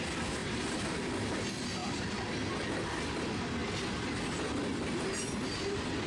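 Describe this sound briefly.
Freight train's open-top hopper cars rolling past, a steady noise of steel wheels running on the rails.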